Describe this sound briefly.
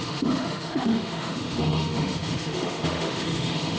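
A steel wool scrubber scouring a stainless steel pot, a rough irregular rubbing.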